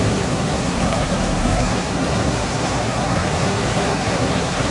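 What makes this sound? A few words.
wind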